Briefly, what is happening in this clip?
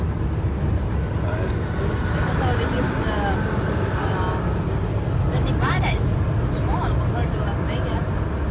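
Steady low rumble of a semi truck's diesel engine and tyres, heard inside the cab while it drives down the highway.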